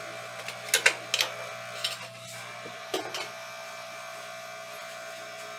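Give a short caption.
Steady whirr of a Ya Xun 852 hot-air rework station's blower running, broken by several sharp clicks and taps as tools and parts are handled on the motherboard.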